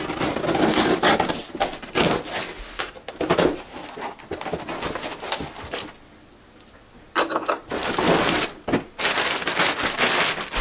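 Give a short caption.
Cardboard shipping box being opened and unpacked: scissors cutting packing tape, cardboard flaps scraping and rustling, and plastic-wrapped parts being pulled out, in irregular bursts with sharp clicks.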